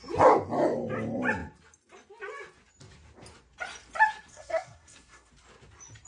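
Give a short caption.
A husky and a malamute whining, yipping and barking in excitement, in several separate bursts.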